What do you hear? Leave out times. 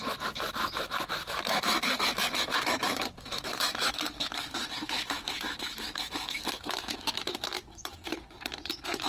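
Utility-knife blade sawing through a thin plastic water bottle: a quick run of scraping strokes with many small clicks of the plastic.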